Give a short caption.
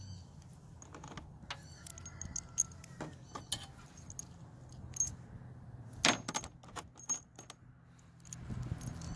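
Loose rusty steel bolts clinking against each other and the metal cowl grille as they are picked up and shuffled by hand: a run of small irregular metallic clicks.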